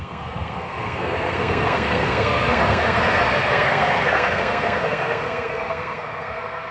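Stadler FLIRT electric multiple unit passing through at speed without stopping: a steady rush of wheels on the rails that builds to its loudest about three and a half seconds in, then fades as the train moves away.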